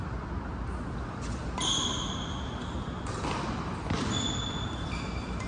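Badminton rally: racket strikes on the shuttlecock, two sharp hits about two seconds apart with the louder one a little past the middle. Each hit is followed by a brief high ringing tone.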